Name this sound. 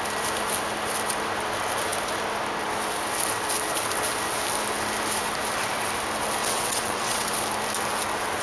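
rustling leaves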